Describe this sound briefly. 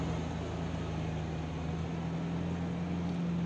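Diesel engines of farm tractors, a Kubota among them, running steadily under load while plowing a flooded rice paddy.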